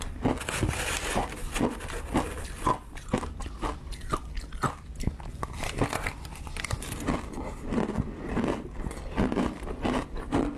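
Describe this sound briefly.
Close-miked crunching and chewing of shaved ice topped with passion fruit pulp, a rapid, continuous run of crisp crunches.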